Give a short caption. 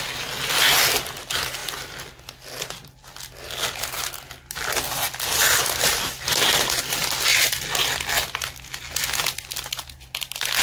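Thin plastic bags of diamond-painting drills crinkling as they are handled, in irregular bursts with short pauses.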